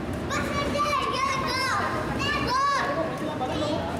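Small children's high-pitched voices calling out and chattering, in two short stretches over the first three seconds, over street background noise.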